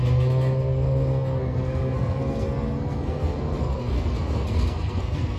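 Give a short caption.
A long freight train rolling past: a steady rumble and clatter of wheels on rail.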